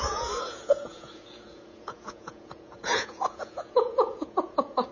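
A person laughing in short bursts that speed up into a rapid run of 'ha-ha' pulses, about four or five a second, in the second half. A loud sudden burst of sound comes right at the start.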